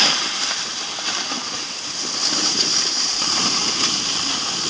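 Snowboards sliding and scraping over packed snow while riding down a slope, a steady rushing noise that swells and eases with the turns.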